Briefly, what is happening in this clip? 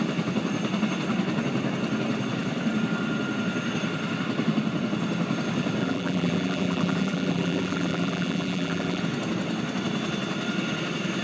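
Boeing CH-47 Chinook tandem-rotor helicopter running on the ground: a steady high turbine whine from its twin engines over the rapid beat of its two rotors.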